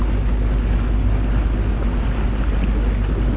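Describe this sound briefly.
Motorboat underway: a steady engine drone under rushing water.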